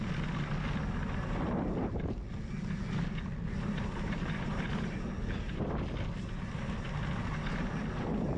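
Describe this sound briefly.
Mountain bike riding fast down a dirt trail: steady wind rush over the bike-mounted camera's microphone and knobby tyres rumbling on the dirt, with a few sharp knocks from bumps.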